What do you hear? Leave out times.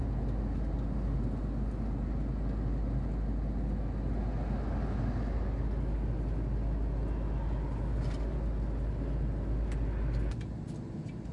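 Heavy truck driving, heard from inside the cab: a steady deep engine and road rumble.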